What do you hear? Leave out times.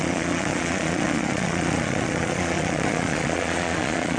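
Lockheed P2V Neptune airtanker's Wright R-3350 radial piston engines running steadily, with the propellers turning, a loud continuous pulsing drone.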